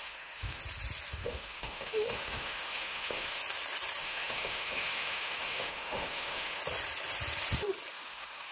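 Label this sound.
frying food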